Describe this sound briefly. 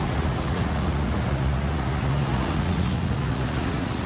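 Heavy diesel engines of large intercity buses in street traffic, their engine note rising and falling several times as they pull away and change gear.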